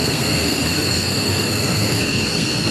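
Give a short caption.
F-15E Strike Eagle jet engines running: a steady, high-pitched whine of two held tones over a constant rushing noise.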